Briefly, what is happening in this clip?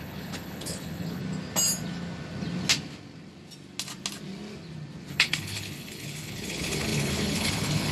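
Stick (arc) welding on a steel motorcycle swing arm with E6013 electrodes: a few scattered sharp clicks and short crackles as the rod strikes and starts the arc.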